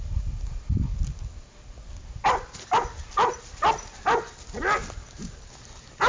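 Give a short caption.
Pig-hunting dog baying a goat: sharp barks in quick runs of two to five, repeated all through.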